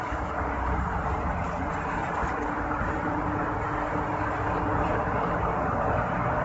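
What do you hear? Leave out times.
Steady outdoor background.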